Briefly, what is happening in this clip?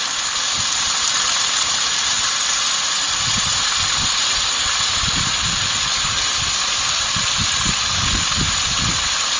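Solar-powered paddle wheel aerator churning pond water: a steady hiss of splashing spray from the turning paddle wheel.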